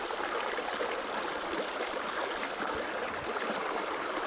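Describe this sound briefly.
Water of a small stream flowing steadily, a loud, even rushing sound.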